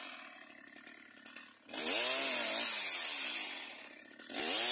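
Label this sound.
chainsaw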